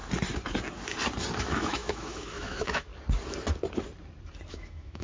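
A cardboard mailing box being opened by hand, its flaps pulled and folded back, then the wood-wool packing inside rustled. Dense rustling with many small clicks for about three seconds, then a few sharp knocks and quieter handling.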